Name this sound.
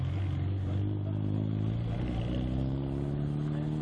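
car engine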